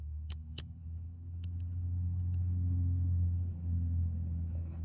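Two sharp metal clicks about half a second in, then a few lighter ticks, as a small cross-slide milling vise is handled. Under them runs a low steady hum that swells in the middle.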